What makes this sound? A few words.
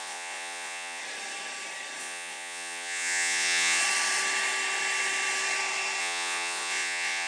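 hair dryer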